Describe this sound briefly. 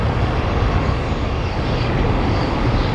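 Double-stack intermodal container freight train rolling past at a distance.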